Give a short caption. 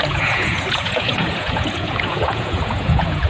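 Lake water lapping and splashing against shore rocks: a steady wash broken by many small irregular clicks and a few soft low thumps.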